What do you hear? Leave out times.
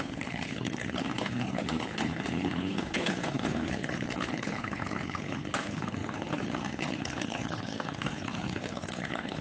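Vehicle engines running steadily, with a dense crackle of small clicks throughout.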